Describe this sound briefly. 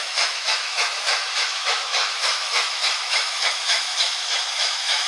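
Flying Scotsman, an LNER A3 Pacific steam locomotive with three cylinders, working steam as it pulls a train away.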